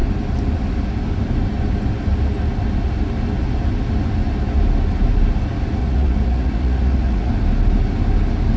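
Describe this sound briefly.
Steady low rumble of engine and road noise heard from inside the cab of a vehicle driving at a constant speed.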